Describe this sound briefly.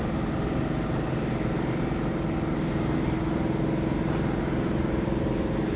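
An engine running steadily, a constant low drone that holds one pitch throughout.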